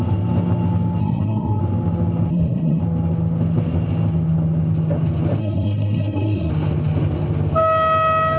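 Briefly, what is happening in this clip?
TGV high-speed train running, heard from the driver's cab as a steady low rumble.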